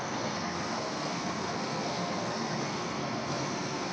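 Automatic rotary slotter machine running steadily, an even mechanical noise with no breaks.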